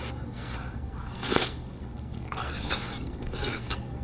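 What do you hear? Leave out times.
A person chewing a mouthful of noodles close to the microphone, with several short slurps.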